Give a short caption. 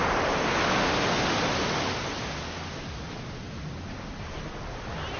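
Sea waves washing onto a beach.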